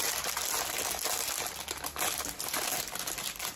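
A Taqueritos snack-chip bag crinkling as it is handled and opened: a steady run of irregular crackles.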